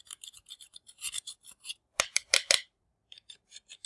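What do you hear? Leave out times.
A small metal spatula scraping pressed eyeshadow out of a plastic palette's pans, a dry rasping scratch in quick bursts of strokes.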